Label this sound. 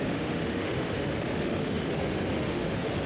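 ocean waves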